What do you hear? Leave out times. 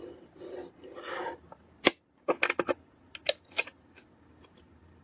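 Plastic rubbing and scraping as a toy ATM money box is handled.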